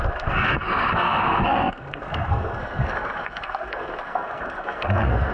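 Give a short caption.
Muffled underwater gurgling and sloshing of water around a submerged camera.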